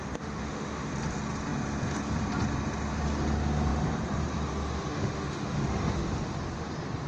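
Steady engine hum and road noise heard from inside the cabin of a moving vehicle, growing slightly stronger about three and a half seconds in.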